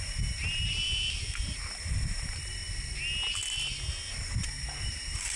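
An animal call, a short note that rises and then holds level, repeated about every two and a half seconds, over a steady high-pitched whine and a low rumble. Two sharp clicks in the second half.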